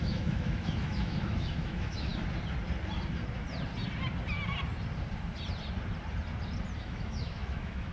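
Steam-hauled train pulling away into the distance, a low rumble that fades slowly, with birds chirping in short, quick calls throughout.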